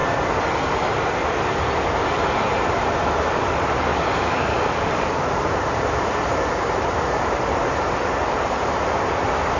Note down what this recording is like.
Distant sounds heard from the edge of this vast hole in the ground. It's desolate sight on a warm summer day.